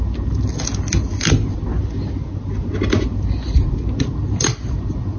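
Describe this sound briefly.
Hands handling a circuit board fitted with cylindrical battery cells.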